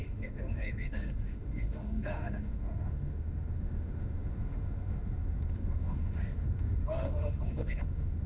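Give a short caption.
Steady low rumble of a car driving on a concrete road, heard from inside the cabin.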